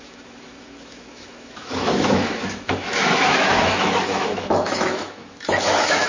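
A spray-painted board on its tray being slid and turned on a wooden workbench: rough scraping in long strokes starting about one and a half seconds in, broken by two brief pauses.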